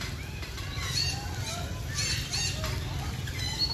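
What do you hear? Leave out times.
Scattered short bird calls and chirps, several overlapping, over a steady low rumble.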